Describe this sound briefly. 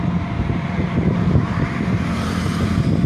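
Engine and road noise from a moving vehicle: a steady low hum under a constant rush.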